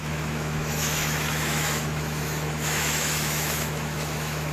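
Breaths blown into a rubber balloon to inflate it: about four airy gusts, each about a second long, over a steady low hum.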